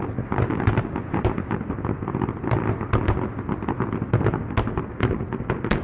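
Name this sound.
fireworks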